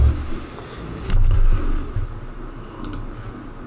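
A few clicks and dull knocks from handling things at a desk. The loudest knock comes right at the start and another about one and a half seconds in, with faint clicks about three seconds in.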